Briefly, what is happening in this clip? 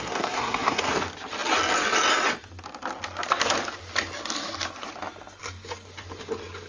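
Hands working a cardboard figure box open and sliding a clear plastic blister pack out of it: irregular rustling, scraping and crinkling of cardboard and plastic.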